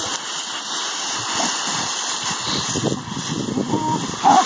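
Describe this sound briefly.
Dry leaves rustling and crunching as two dogs, a chocolate Labrador and a shepherd mix, play-wrestle in a leaf pile.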